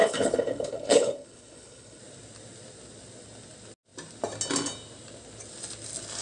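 A glass pot lid with a metal rim clattering as it is lifted off a metal kadai, followed a few seconds later by a spatula scraping and knocking through cooked rice against the pan.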